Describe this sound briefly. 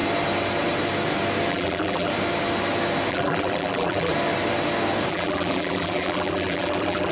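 Steady machinery noise of an ammonia refrigeration plant running: a constant mechanical rush with a high-pitched whine and lower hums over it, unchanging throughout.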